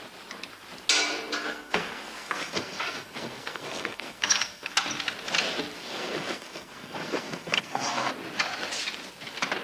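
Rustling and knocking handling noise from the bag that hides the camera, with a wooden office wardrobe door being opened partway through.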